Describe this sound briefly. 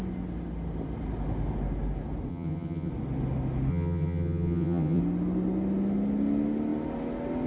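Porsche Boxster S flat-six with a modified exhaust driven hard on track.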